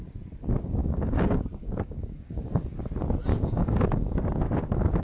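Wind buffeting the microphone in uneven gusts, a rumbling rush that rises and falls.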